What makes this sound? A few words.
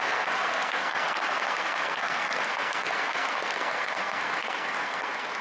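applause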